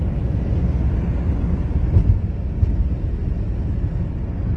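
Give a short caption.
Steady low rumble of a car driving at highway speed, tyre, road and engine noise heard inside the cabin, with a few soft thumps.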